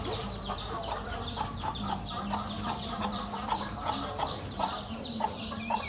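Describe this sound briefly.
Chickens clucking in short repeated notes.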